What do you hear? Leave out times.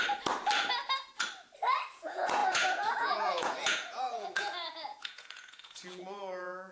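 Children laughing and squealing.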